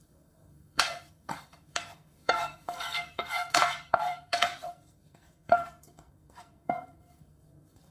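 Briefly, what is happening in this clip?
Fried mushrooms being scraped and tipped from a non-stick frying pan onto a ceramic plate.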